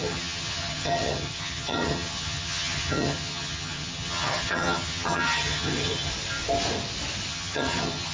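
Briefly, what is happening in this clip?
Sliced okra sizzling in a hot oiled pan while being stir-fried.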